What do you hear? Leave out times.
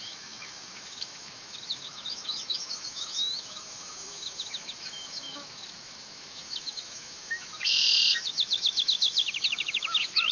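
Birds chirping and trilling over a steady high insect hiss: forest ambience.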